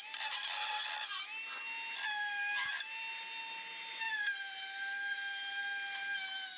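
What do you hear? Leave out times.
Cordless power tool motor whining continuously.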